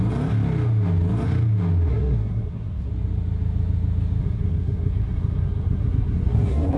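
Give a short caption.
Porsche 718 Boxster engine through a Fi Exhaust valved catback muffler and catless downpipe, revved hard again and again while standing.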